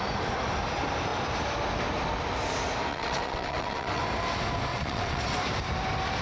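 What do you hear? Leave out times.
Diesel-hauled train heard from an open window of a coach behind the locomotive: a steady roar of engine and wheels on rail, with a whine that slowly rises in pitch as the train gathers speed.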